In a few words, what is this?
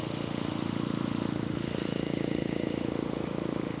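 vehicle engine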